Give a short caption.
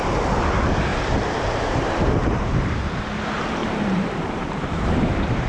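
Wind buffeting the microphone, with surf breaking on the beach underneath.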